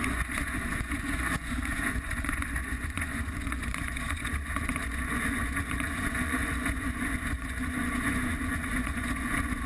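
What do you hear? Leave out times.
Liteville 301 mountain bike rolling fast down a dirt trail: steady wind rumble on the camera microphone with constant rattling and knocking of the bike and tyres over the rough ground.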